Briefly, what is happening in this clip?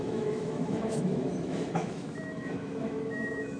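Kintetsu 22600 series limited express train with Mitsubishi IGBT-VVVF traction equipment pulling out and running, heard from on board: a steady hum and rumble of motors and wheels. Scattered sharp clicks mark the wheels crossing rail joints.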